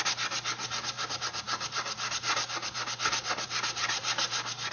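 Quick back-and-forth hand sanding of a coated ceramic mug with 400-grit sandpaper on a sanding block, a steady rasping scrape at about eight strokes a second. It is a light scuff-sanding of the cured clear coat, which leaves it dull before the next coat of Brite Tone.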